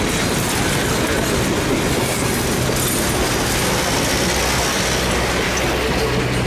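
Railroad passenger coaches rolling past, loud and steady, their wheels clicking over the rail joints.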